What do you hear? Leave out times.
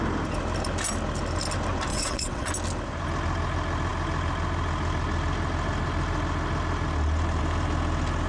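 Tractor engine idling steadily while its front-end loader holds a concrete water trough on chains.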